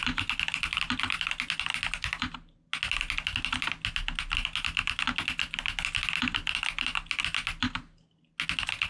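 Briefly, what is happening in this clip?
Fast continuous typing on a custom Dolphin PC mechanical keyboard with a polycarbonate plate, lubed Gateron Raw switches, Hammerworks CRP R4 keycaps and plate and case foam: a dense stream of keystroke clicks.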